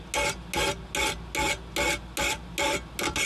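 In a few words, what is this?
metal file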